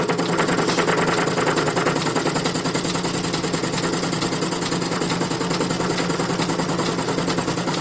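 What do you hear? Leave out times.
Metal lathe taking a hand-fed interrupted cut on round bar stock: the machine's steady running hum under a rapid, even clatter as the cutting tool strikes the workpiece on every revolution.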